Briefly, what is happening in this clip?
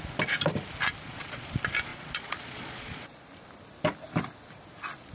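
Chopped onion, garlic and bell peppers sizzling in hot oil in a large black metal pan, with a slotted metal spoon scraping and clicking against the pan as the vegetables are stirred.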